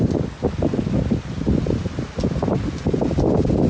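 Wind buffeting the microphone aboard a sailboat under sail with its engine off: a low, uneven rumble that rises and falls in gusts.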